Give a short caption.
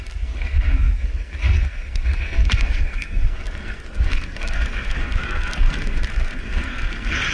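Wind buffeting the microphone of a camera moving fast down a ski slope, a steady low rumble with gusty peaks.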